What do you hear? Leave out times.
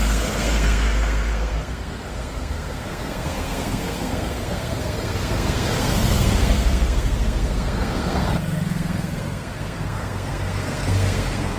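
Cars driving past with their engines running, a steady low rumble that swells and fades.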